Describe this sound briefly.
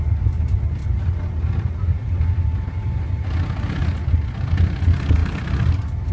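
Steady low rumble in a Boeing airliner's cockpit as the jet taxis after landing. A faint steady tone and a few light clicks sound over it.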